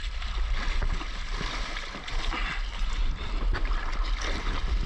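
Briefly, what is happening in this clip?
Water splashing and rushing along a stand-up paddleboard, with wind buffeting the microphone.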